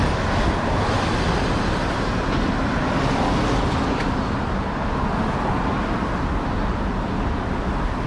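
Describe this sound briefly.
Loud city street traffic with heavy diesel trucks passing close by.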